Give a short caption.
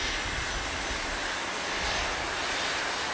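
Boeing 737-800's jet engines running at low power on the ground: a steady high whine over a low, uneven rumble.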